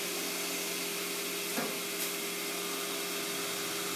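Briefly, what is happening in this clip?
EFI VUTEk 320 wide-format printer running.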